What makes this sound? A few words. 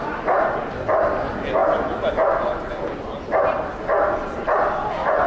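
dog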